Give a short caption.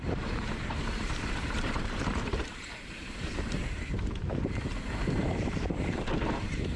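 Wind buffeting the microphone.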